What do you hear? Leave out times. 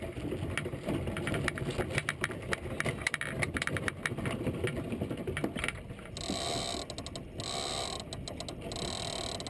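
Iceboat runners sliding over lake ice, a steady rumbling scrape with the ice drumming beneath them.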